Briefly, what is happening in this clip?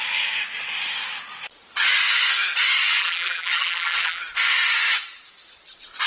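Macaw screaming.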